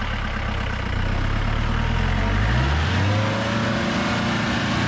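Mahindra 4x4 jeep's turbo engine running under load off-road. About three seconds in it revs up, its note rising and then holding higher, over a steady rushing hiss.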